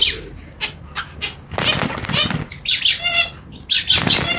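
Zebra finch bathing in a small plastic tub of water, fluttering its wings and splashing in short bursts. In the second half come runs of short nasal calls.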